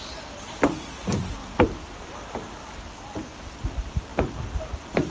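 Footsteps climbing wooden outdoor steps: a run of dull knocks at an uneven pace, about two a second, starting about half a second in.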